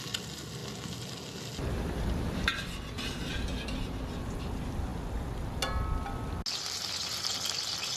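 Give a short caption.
Food frying and sizzling in a carbon steel disc pan, with the clicks and scrapes of stirring. The sound comes in several short clips and changes abruptly at each cut.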